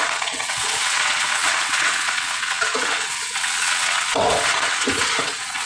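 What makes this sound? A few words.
stir-frying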